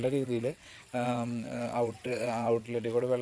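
Speech only: a voice talking, with a brief pause about half a second in.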